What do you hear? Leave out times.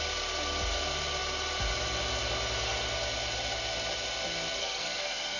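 Metal lathe running, its cutting tool turning a small metal part, with a steady machine whine.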